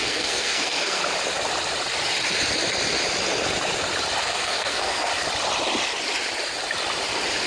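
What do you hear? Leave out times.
Black Sea waves washing onto the shore.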